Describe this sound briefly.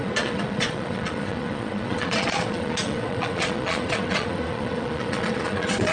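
Metal frame clamps being loosened and lifted off a wooden frame: scattered metallic clicks and clinks of the steel rods and corner blocks.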